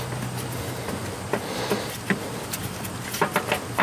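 Light clicks and taps of a hand gripping and turning a hand-tightened oil filter on a 1998 Nissan Frontier engine, scattered at first and coming in a quick run of louder clicks near the end.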